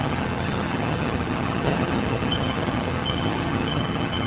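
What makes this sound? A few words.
CNC machine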